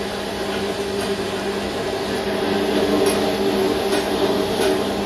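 A steady electric hum with a few faint metallic clicks in the second half, as pliers clamp the lead of a starter motor's carbon brush.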